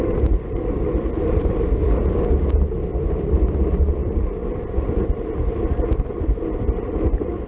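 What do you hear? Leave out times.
Steady low wind buffeting on a bike-mounted action camera's microphone while riding a road bike at race speed, mixed with tyre and road noise.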